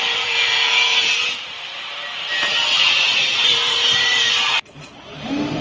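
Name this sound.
saw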